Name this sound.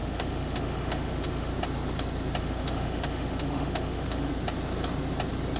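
car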